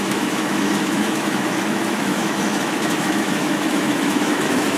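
Three K'nex electric motors running together, driving the plastic gearing and program tapes of the robot's control modules after being switched into running mode: a steady mechanical whir with a low hum.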